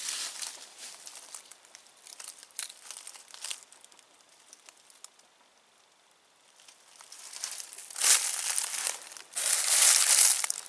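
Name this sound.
dry leaves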